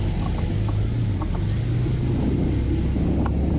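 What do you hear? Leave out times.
Honda ADV 150 scooter's single-cylinder engine running on the move, its note shifting up and down with speed, under wind rumble on the microphone.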